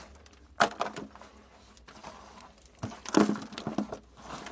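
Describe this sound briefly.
Loose soil and gravel scraped up by gloved hands and dropped into a bucket.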